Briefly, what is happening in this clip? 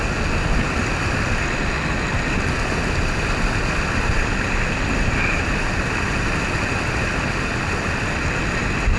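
Steady rush of a rocky trout stream's rapids, white water pouring over a bedrock ledge.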